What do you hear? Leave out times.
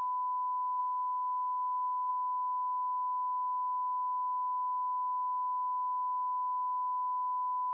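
Broadcast line-up test tone accompanying SMPTE colour bars: one steady, unwavering pure pitch held without a break.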